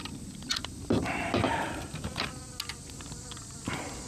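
9mm cartridges being pressed one at a time into a Stribog SP9A3 double-stack magazine: a series of irregular faint clicks with creaking spring sounds. The rounds bind inside the magazine as they stack near 20 rounds, so each one takes considerable force to seat.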